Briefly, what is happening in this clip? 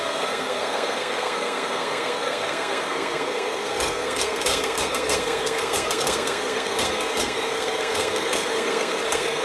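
Optimus 111 paraffin stove's roarer burner running steadily.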